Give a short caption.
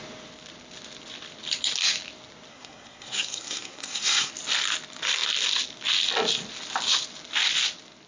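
Plastic cling wrap crinkling in a run of short rustles as it is folded around a slab of pie dough and pressed flat by hand.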